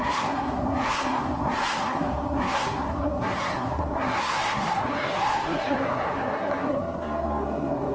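Honda CBX1000 motorcycle engine revved hard while standing still. It blips in quick bursts, about one rev every three quarters of a second, then rises and falls twice more slowly, and settles back to a steady idle about seven seconds in.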